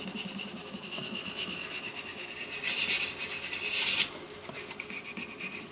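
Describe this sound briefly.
A plastic card scraped across a screen protector film on a touchscreen, squeegeeing air bubbles out to the edges in faint rubbing strokes.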